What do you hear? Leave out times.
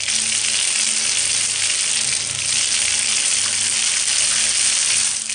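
Bathtub filling from a running tap.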